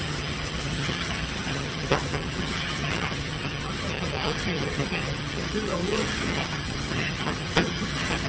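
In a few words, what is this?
steam locomotive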